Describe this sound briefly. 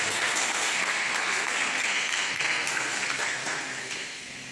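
Audience applauding.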